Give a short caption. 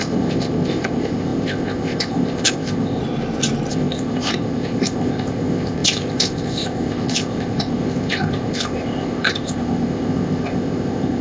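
Close-miked wet mouth sounds of eating with the fingers.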